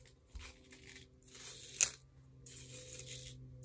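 Plastic fidget toy being handled and squeezed: several short crinkly rustles, with one sharp click about two seconds in.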